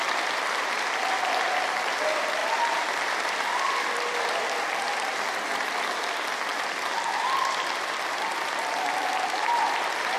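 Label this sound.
audience applause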